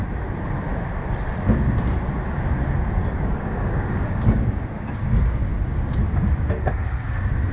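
Steady low rumble of wind buffeting the microphone of the camera mounted on the moving slingshot ride capsule, with a few faint clicks.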